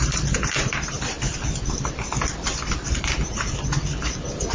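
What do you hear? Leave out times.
Paper kaleidocycle being turned through its rotation by hand: irregular paper rustles and sharp little clicks as the folded card segments flex and snap past each other.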